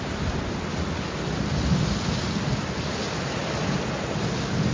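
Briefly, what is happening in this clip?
Steady rain with rolling thunder.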